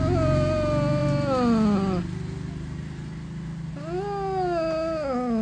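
Young tabby-and-white cat with a mouse in its mouth, giving a low steady growl under two long yowls that each sweep up and then fall in pitch. This is the possessive growl-yowl a cat makes over its catch.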